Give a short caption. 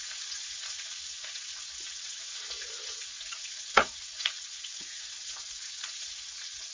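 Thin-sliced pork belly sizzling in a cast iron pan, the sizzle slowly dying down.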